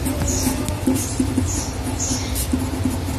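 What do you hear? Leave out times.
Pen writing on paper: a run of short, faint scratching strokes as a word heading is written, with a few small taps of the pen, over a low steady hum.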